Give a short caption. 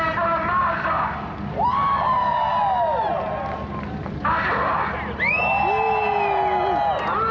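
Drag-racing car engine revving hard with a rapid crackle of exhaust pops.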